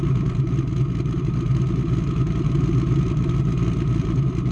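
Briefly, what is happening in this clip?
A 1600-plus horsepower twin-turbo V8 race boat engine, freshly started, running steadily at idle. Its note shifts slightly a few times.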